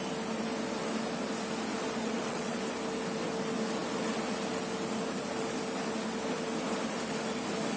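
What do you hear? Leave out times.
A ferry's engine running with a steady, unchanging hum, over the constant rush of the propeller wash churning the wake.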